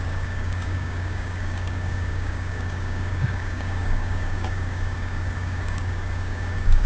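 Scattered light clicks of a computer mouse and keyboard, several seconds apart, over a steady low hum and a faint steady high tone.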